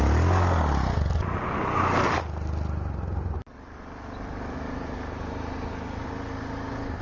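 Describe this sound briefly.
Yamaha XT 660Z Ténéré's single-cylinder engine running steadily under way.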